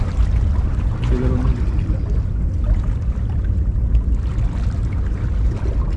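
Sea water lapping and trickling among concrete breakwater blocks, over a steady low rumble.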